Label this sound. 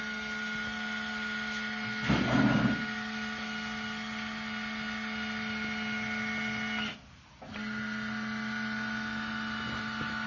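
furnace lift motor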